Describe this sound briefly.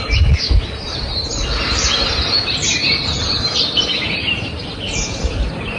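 Birds chirping and calling in many short, overlapping chirps.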